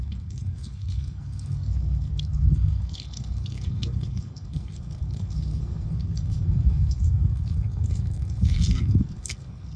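Water dripping with small wet ticks and a brief louder splash near the end, over a low steady rumble.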